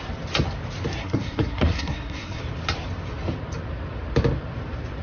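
A silicone spatula stirring thick sauce in a metal saucepan, with about half a dozen light knocks and clicks as it strikes the pot, over a low steady background hum.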